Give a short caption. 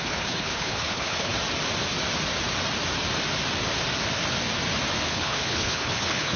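Wide waterfall in heavy flow, several cascades pouring over a rock ledge: a loud, steady rush of water.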